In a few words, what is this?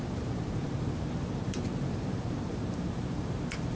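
click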